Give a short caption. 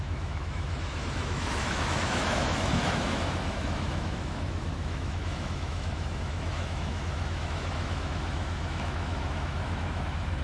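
Small ocean waves washing up and draining back on a sandy beach, each swash swelling and fading.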